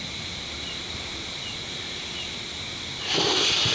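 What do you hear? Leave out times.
Steady high drone of night insects.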